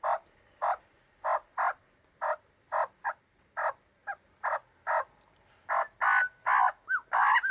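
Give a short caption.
Australian magpie calling.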